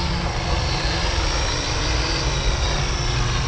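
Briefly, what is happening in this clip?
Ikarus Eco 7 electric RC helicopter flying circuits: a steady high whine from the motor and gears over the swish of the rotor.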